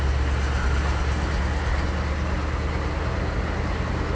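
Chevrolet Silverado pickup's engine and shortened exhaust, a steady low drone while cruising, heard from inside the cab.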